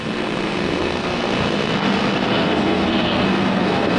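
Steady rushing background noise from wind on an outdoor field microphone, with a faint low hum underneath and a faint click about halfway through.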